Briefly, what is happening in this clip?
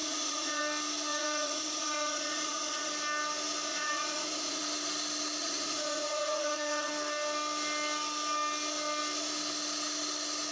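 CNC router spindle running steadily with a constant whine while its bit carves a relief pattern into a wooden door panel. Higher-pitched tones come and go over the whine.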